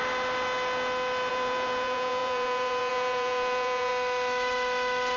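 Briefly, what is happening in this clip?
Electric motor and pusher propeller of a Bixler v1.1 foam RC plane, heard from on board, running loud at a steady high pitch under constant throttle.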